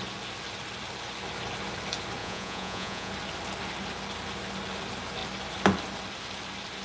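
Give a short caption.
Cubed stew beef searing in a hot pan, a steady crackling sizzle.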